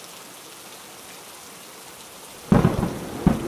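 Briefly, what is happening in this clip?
Steady rain.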